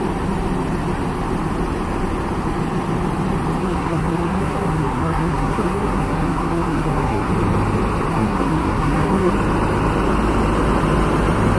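Diesel engine of a large intercity coach pulling slowly away and approaching, growing steadily louder as it comes closer, its low engine hum strengthening in the second half.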